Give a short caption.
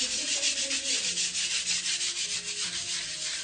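Sandpaper rubbed by hand in back-and-forth strokes over a damp-damaged plaster wall, scraping off loose flaking paint.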